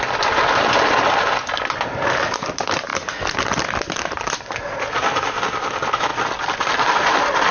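Plastic bag of shredded mozzarella crinkling and crackling irregularly as it is shaken and squeezed to pour the cheese out.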